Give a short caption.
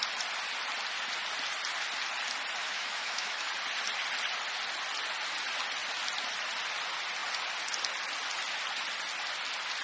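Steady rain falling: an even hiss with scattered faint drip ticks.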